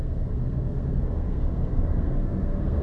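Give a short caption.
Renault Zoe electric car on the move, heard as a low road-and-wind rumble with little motor sound.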